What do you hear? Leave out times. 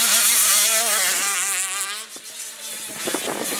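85cc two-stroke motocross bikes revving hard, the engine pitch rising and falling repeatedly as they accelerate and back off.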